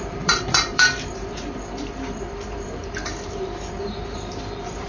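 Hands eating rice from stainless steel plates: three sharp clinks on the steel about a quarter second apart, about half a second to a second in, the third the loudest, then faint small clicks of scooping and mixing.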